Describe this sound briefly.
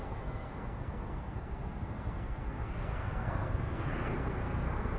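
Road traffic on a city avenue: vehicle engines and tyres running steadily, a continuous low rumble.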